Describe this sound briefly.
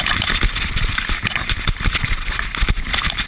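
Mountain bike descending a rough dirt trail, heard from a camera mounted on the rider: constant clatter and rattle of the bike and tyres over the rocks and roots, with a rushing noise.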